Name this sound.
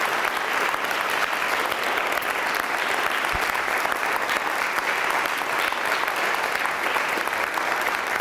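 applause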